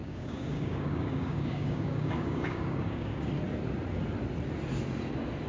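Steady rumble of city street traffic, engines running on a busy road, with a short hiss near the end.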